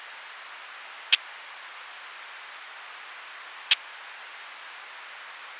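Steady hiss of camcorder recording noise on a blacked-out stretch of tape, with two short sharp clicks, one just over a second in and one near four seconds.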